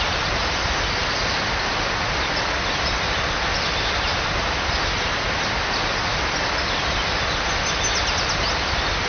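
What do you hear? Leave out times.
Outdoor ambience.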